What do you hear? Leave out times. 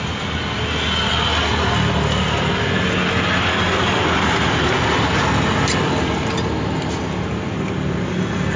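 A motor vehicle's engine running in the background, its sound swelling and fading as traffic passes, with a few sharp metallic clinks of wrenches and a removed clutch cylinder being handled.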